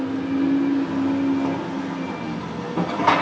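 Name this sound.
excavator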